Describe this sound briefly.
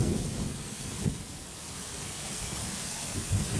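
Heavy rain falling steadily through a thunderstorm.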